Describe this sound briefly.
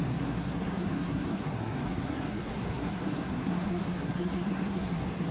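Stationary Amtrak passenger train idling at the platform: a steady mechanical hum.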